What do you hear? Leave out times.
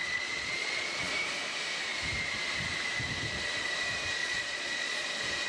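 Jet engines running on an aircraft carrier's flight deck: a steady high-pitched whine over a rush of exhaust noise.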